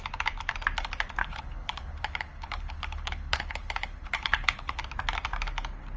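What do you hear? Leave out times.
Mechanical keyboard typing on an Idobao ID80 with Krytox-lubed Turquoise Tealio 65g linear switches and SA-profile ABS keycaps.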